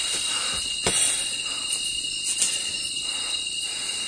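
Night insects, crickets, trilling steadily in a high, unbroken chorus, with a few sharp clicks and knocks over it.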